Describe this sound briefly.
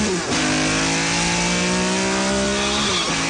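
Car engine driven hard, revving up in long climbs through the gears and dropping back as it shifts and slows for corners, with a few quick throttle blips.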